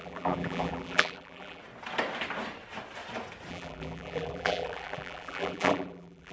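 Cardboard box being worked out of a sheet-steel cabinet, scraping and rustling against the metal with irregular bumps and a sharp knock about a second in.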